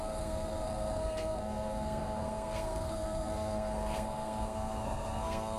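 Two-stroke Kawasaki Ninja 150 single-cylinder engine running at steady revs while riding, with wind rush on the microphone. Faint light ticks come about every second and a half.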